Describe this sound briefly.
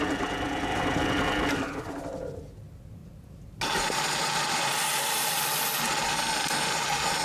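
Axminster bench pillar drill running with a steady motor hum, its bit cutting into wood in short bursts.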